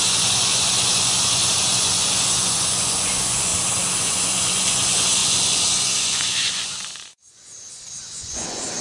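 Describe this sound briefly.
Outdoor garden ambience: a steady insect hiss over a low hum.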